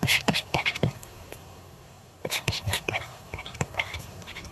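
Penstar eNote pen nib scratching across the paper-like e-ink screen in handwriting, picked up close by a microphone: quick short strokes in two bursts with a pause of about a second between.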